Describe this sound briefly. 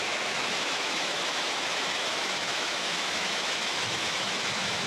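Water rushing through a stone-lined channel and pouring down a stepped stone cascade: a steady, even rush of water.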